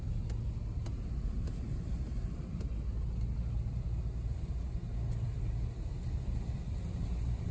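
Steady low rumble of a car driving, heard from inside the cabin: engine and road noise, with a few faint knocks.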